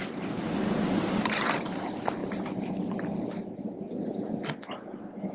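A loud rushing noise that swells about half a second in, then slowly fades. Near the end comes a short sharp click of a golf club striking a chip shot off the turf.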